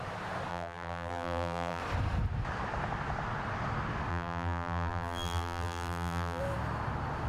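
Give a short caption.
Interstate traffic passing close by: cars and trucks going past one after another, a steady rush of tyre and engine noise with a low rumble, swelling and fading as each vehicle goes by.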